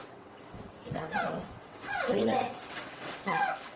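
Baby macaque giving short, high calls that slide down in pitch, about three times, with a woman's voice in between.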